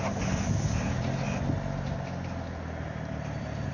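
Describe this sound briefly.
Semi truck's diesel engine pulling a heavy houseboat on a trailer at walking pace.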